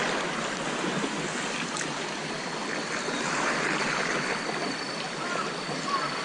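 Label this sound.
sea waves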